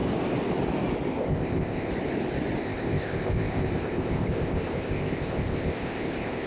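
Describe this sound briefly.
Surf breaking on a sandy beach, a steady wash of waves, with wind buffeting the microphone.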